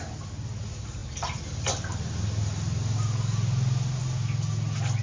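Water splashing and dripping in an aluminium basin as a baby monkey is washed by hand, with a few sharp splashes in the first half. A low droning hum swells through the middle and is the loudest sound.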